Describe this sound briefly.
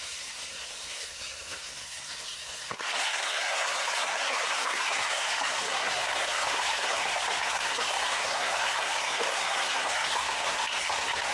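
Water trickling and splashing over a small concrete waterfall ledge into a pond, a steady rush.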